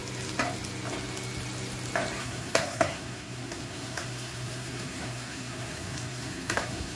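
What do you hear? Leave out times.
Sliced onions sizzling in hot oil in a black frying pan, with a metal spatula scraping and knocking against the pan at irregular moments as they are stirred. A steady low hum runs underneath.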